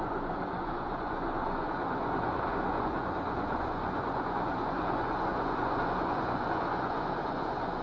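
Tipper truck dumping a load of gravel: a steady rushing hiss of stones sliding off the raised bed, with the truck's diesel engine running underneath.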